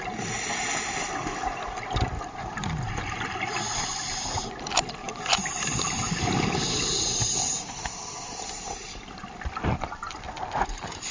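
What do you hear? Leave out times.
Scuba diver breathing through a regulator underwater.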